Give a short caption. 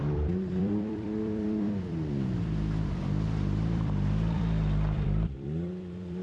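Small engine of a lifted Japanese mini truck revving, its pitch rising and falling repeatedly as it drives off-road.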